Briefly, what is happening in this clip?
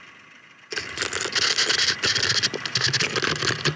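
Mechanical rattling and grinding from a milling machine, most likely its head being moved down the column.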